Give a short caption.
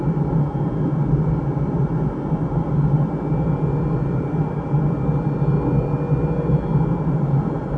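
Steady rush of airflow around a glider in flight, with a faint high tone that wavers slowly in pitch.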